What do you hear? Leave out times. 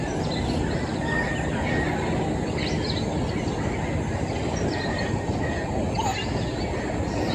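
Tropical forest ambience.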